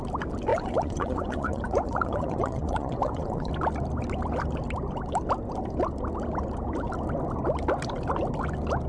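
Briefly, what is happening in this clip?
Underwater water ambience: steady bubbling, with many small bubbles over a constant low rumble. It sounds dull and muffled, with little treble.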